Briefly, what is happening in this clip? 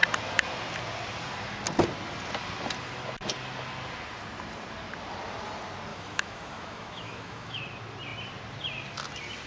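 Hummer H2 doors being handled.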